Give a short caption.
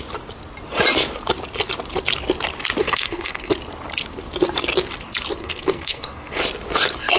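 Close-miked chewing and slurping of thick, spicy stir-fried rice noodles: wet mouth clicks and smacks throughout.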